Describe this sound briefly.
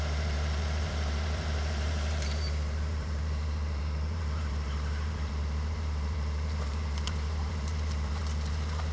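A steady, unchanging low mechanical drone, like an idling engine or machinery running nearby.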